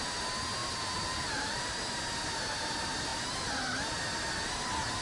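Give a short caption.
FPV quadcopter's brushless motors and propellers whining steadily, the pitch dipping briefly several times as the throttle eases and comes back.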